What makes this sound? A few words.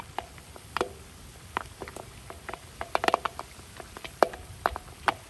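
popcorn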